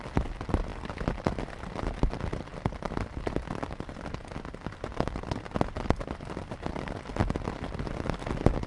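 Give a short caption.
Steady heavy rain pattering on the canvas of a Polish poncho tent (lavvu), with a dense run of sharp individual drop hits.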